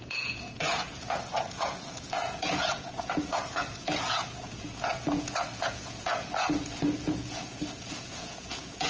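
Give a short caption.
Metal spatula scraping and knocking against a nonstick wok in repeated strokes, stir-frying rice with diced vegetables, sausage and egg, over a steady sizzle of oil in the hot pan.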